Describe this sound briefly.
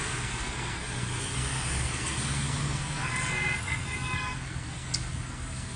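Road traffic rumbling in a queue of slow-moving cars.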